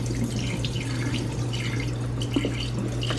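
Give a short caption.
Kitchen tap running into a pot of rice being rinsed, the water splashing and swirling, with a few small knocks scattered through it and a steady low hum underneath.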